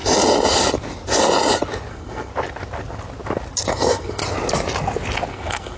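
Ramen noodles slurped twice in quick succession, loudly, followed by chewing with small wet clicks.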